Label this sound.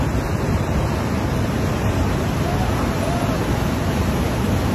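river rapids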